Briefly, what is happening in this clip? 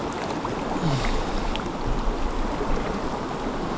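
Steady rush of a shallow, rocky mountain river flowing over stones.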